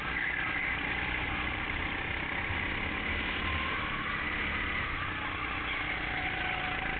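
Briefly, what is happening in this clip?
Go-kart engine heard from an onboard camera on the kart, running continuously, its note rising and falling as the kart accelerates and slows through the corners.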